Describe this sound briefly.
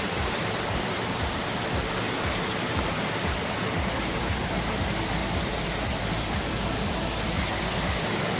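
Creek water rushing and splashing down a small rocky cascade, a steady, even hiss that does not change.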